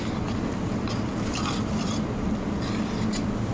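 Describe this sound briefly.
Kitchen cooking sounds: utensils stirring and scraping in a pan over a steady background hum.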